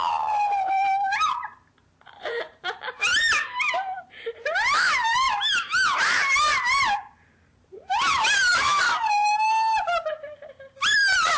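Small blonde dog screaming in separation distress at her owner's absence: five long, high, wavering cries that mostly slide down in pitch, with short breaks between them.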